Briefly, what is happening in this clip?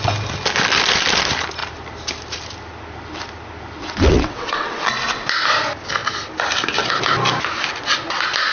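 Plastic instant-noodle packets crinkling and rustling as they are handled.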